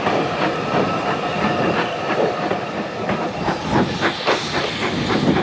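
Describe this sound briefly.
Steam-hauled train of coaches rolling past, its wheels clacking over the rail joints over a steady hiss of steam.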